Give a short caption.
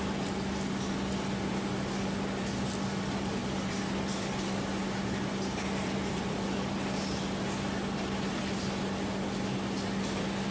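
Steady room hum and hiss with one constant low tone, unchanging throughout: machine-like background noise of the room, with no speech.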